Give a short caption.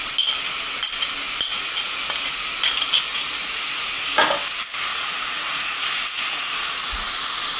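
Tomato-onion masala sizzling in hot oil in a metal kadai while it is fried down. A metal spoon clicks and scrapes against the pan as it stirs.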